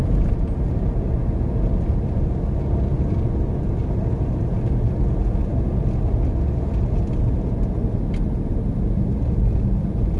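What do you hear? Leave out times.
Steady low rumble of a car driving on an open road, heard inside the cabin: engine and tyre noise.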